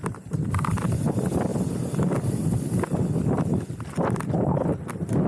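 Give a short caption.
Mountain bike riding down a rough dirt singletrack: a steady low rumble of tyres on the ground with many quick, irregular rattles and knocks from the bike over bumps.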